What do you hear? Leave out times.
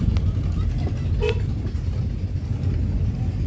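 Steady low rumble of a car's engine and tyres heard from inside the cabin while driving slowly on a dirt road.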